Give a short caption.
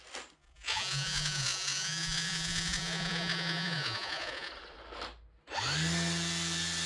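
String trimmer (weed whacker) motor running at full speed in two runs.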